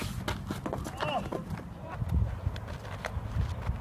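Wind rumbling on the microphone outdoors, with a few sharp clicks and faint voices in the background.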